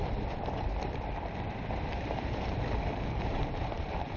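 Steady low rumbling noise with no voices.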